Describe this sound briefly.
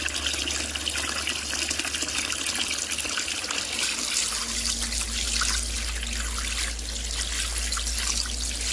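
A stream of water pouring into a plastic basin of small fish and splashing as hands rub and rinse them, with water spilling over the basin's rim.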